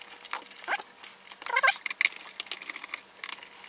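Plastic clicking and rattling as a car heater control unit's housing is worked apart with a screwdriver, with a couple of short squeaks, the loudest a little under two seconds in.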